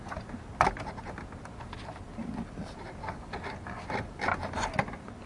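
Irregular light clicks and knocks of a plastic dashboard bezel being pushed and worked past a pulled-out headlight switch knob, with rubbing and handling noise; the sharpest click comes about half a second in.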